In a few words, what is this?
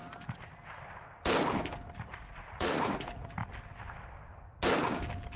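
rifle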